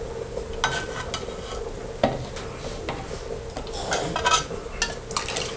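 Scattered light clinks and taps of a metal can against a blender jar while condensed milk is poured in, with one sharper knock about one and a half seconds in and a quick run of taps near the end, over a faint steady hum.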